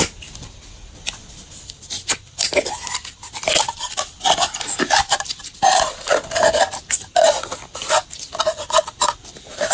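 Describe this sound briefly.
Green slime pulled from its tub and stretched and squeezed by hand: a run of sticky crackles, pops and squelches, coming in clusters.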